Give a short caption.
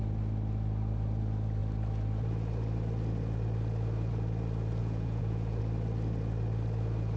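Fishing boat's engine running steadily.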